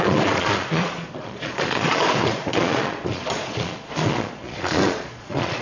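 Knife slitting the packing tape on a cardboard box, then the cardboard flaps being pulled open: a run of scraping and rustling strokes with a few sharp knocks, the sharpest about two and a half and five seconds in.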